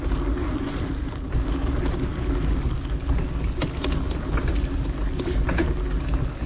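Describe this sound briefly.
Wind buffeting the microphone of an action camera moving fast down a dirt singletrack, over the rumble and hum of a mountain bike rolling along the trail, with scattered sharp clicks and ticks from the bike and trail.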